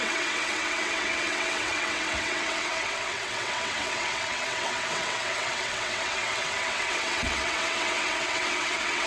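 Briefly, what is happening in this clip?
Personal bullet-style blender running at full speed, blending a shake of almond milk, frozen banana, ice and protein powder.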